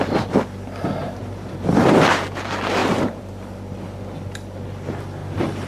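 Bedding rustling as a person gets out of bed and handles a comforter, loudest about one and a half seconds in, over a steady low hum.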